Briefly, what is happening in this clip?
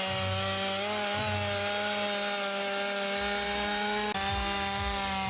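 Petrol two-stroke chainsaw carving into a wooden log, running at high revs with a steady buzzing pitch. Several times the pitch drops sharply and climbs back as the throttle is let off and opened again.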